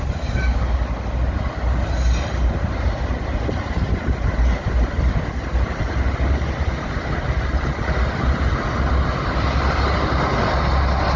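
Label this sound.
diesel locomotive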